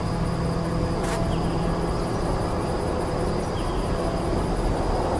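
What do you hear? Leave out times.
Crickets chirping: a steady high trill with fast, even pulses, over a low rumbling background.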